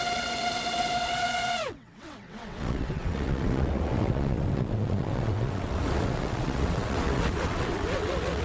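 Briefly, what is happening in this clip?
Drone's electric motors whining at a steady pitch.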